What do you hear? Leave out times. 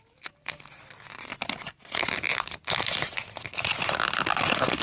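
Foil, plastic and paper crinkling and tearing in separate bursts with silent pauses, as a Kinder Joy egg's peeled seal, plastic toy capsule and folded paper leaflet are handled.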